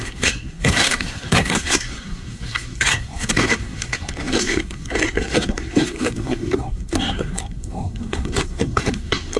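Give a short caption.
Hand digging tool striking and scraping stony soil at the bottom of a pit.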